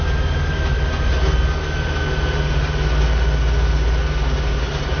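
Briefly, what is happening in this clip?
LS XU5055C tractor's diesel engine running steadily under load at road speed, heard from inside the cab, with a thin whine above it that slowly drops in pitch.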